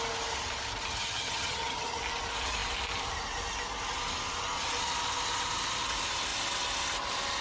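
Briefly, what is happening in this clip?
Small electric motors and plastic gear trains of a motorised LEGO Technic 8043 excavator whirring steadily as it slews and drives its boom and arm actuators.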